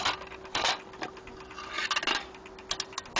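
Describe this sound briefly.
Vintage mantel clock parts (a clock dial, a brass pendulum bob, winding keys and movement pieces) being handled, giving irregular metal clinks and knocks.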